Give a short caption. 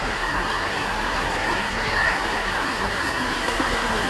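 Steady rumble and low hum of a Chiltern Railways Class 165 diesel multiple unit standing at the platform with its engines running, under a wash of station platform noise.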